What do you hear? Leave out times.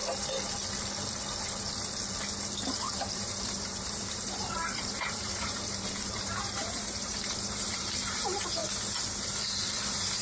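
Whole fish shallow-frying in hot oil in a wok: a steady sizzle with scattered light clicks and pops.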